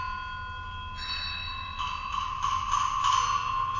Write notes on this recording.
Site-specific performance in the tunnels below this square, made at the end of the 'Urban Sound Ecology' workshop organized by the Muzeum Sztuki of Lodz Poland